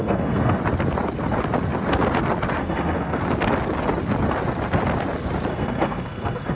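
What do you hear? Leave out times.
Wind rushing over the microphone of a moving motorcycle, with its engine running underneath.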